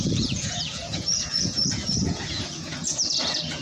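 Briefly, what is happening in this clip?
Freight wagons rolling slowly on the rails.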